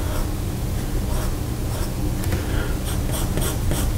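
Pencil sketching on sketchbook paper: faint scratching strokes, coming more often in the second half.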